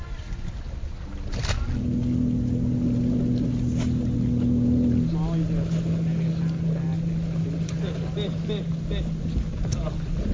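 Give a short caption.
Bass boat's electric trolling motor humming steadily, its pitch stepping to a new level a few times as the speed changes, with low wind rumble on the microphone.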